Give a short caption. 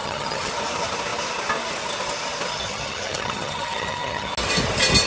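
Steady machinery noise with a faint whine.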